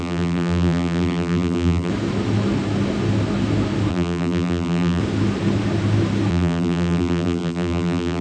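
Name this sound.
frying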